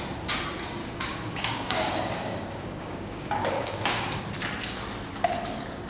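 German Shepherd dogs eating from stainless-steel bowls: irregular clicks and clinks of muzzles and teeth against the metal, with a few harder knocks that set a bowl ringing briefly.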